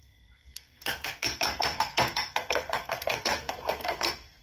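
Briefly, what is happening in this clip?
Metal spoon beating raw eggs with chopped tomato and onion in a ceramic bowl: rapid clicking of the spoon against the bowl in three bouts.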